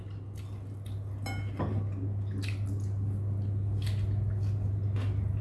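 Light clicks and clinks of a porcelain bowl, saucer and food being handled while eating, a few separate ones spread over several seconds, over a steady low hum.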